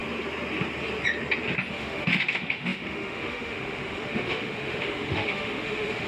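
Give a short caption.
SANY crawler excavator working: the diesel engine runs steadily under load with a steady whine that drops out now and then as the bucket digs gravel and mud.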